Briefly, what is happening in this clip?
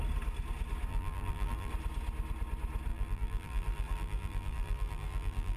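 Small engine of an off-road kart (dune buggy) idling close by, with a fast, even pulse.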